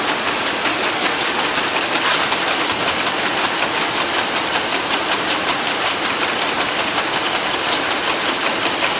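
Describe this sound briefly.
Chewing gum production and wrapping machinery running in a factory hall.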